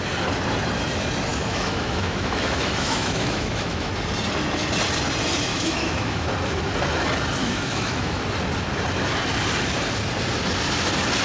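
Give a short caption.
Double-stack intermodal freight cars rolling past, their wheels rumbling and clacking on the rails.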